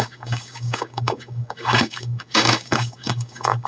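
Plastic shrink wrap crinkling and tearing as it is pulled off a sealed trading-card hobby box, in a quick run of irregular crackles that is loudest about two and a half seconds in. A faint steady low hum runs underneath.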